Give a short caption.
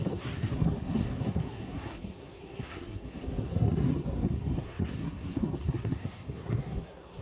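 Align T-Rex 500 electric RC helicopter flying, its rotor and motor making a steady whine that shifts slightly in pitch as it manoeuvres.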